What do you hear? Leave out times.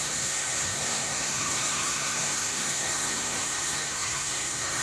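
Steady rush and hiss of water spraying and splashing in an indoor splash-pad play area.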